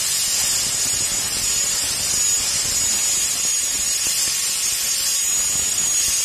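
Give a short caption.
Electric angle grinder running under load, its disc grinding the steel of a forklift's cracked tilt cylinder: a steady high whine that wavers slightly, over a continuous rasping grind.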